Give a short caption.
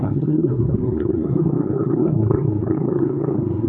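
Motorcycle engine running at riding speed, heard from on the bike. Its note rises and falls several times with the throttle.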